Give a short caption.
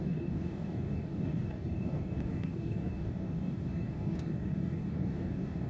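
Steady cabin roar inside a Boeing 787-9 on final approach, from airflow and its Rolls-Royce Trent 1000 engines.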